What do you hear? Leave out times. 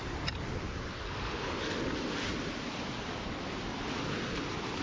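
Ocean surf breaking and foaming among shoreline rocks, a steady wash, with wind buffeting the microphone.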